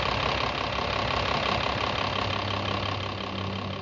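Hino 500's six-cylinder diesel engine idling steadily after a head gasket replacement, fading away toward the end.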